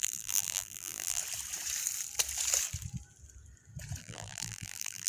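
Shallow muddy water in a flooded rice paddy splashing and sloshing in irregular bursts as it is worked with a hand tool, quieter for a moment about three seconds in.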